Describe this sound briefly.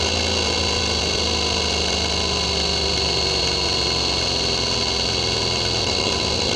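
IBM Travelstar DVAA-2810, a 2.5-inch three-platter hard drive, seeking rapidly and without pause under a seek benchmark: dense seek chatter from the head actuator over a steady high whine.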